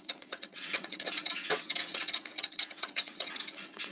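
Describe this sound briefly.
Irregular metal clinks and knocks of hand tools and rusty steel motorcycle parts being handled and struck during disassembly.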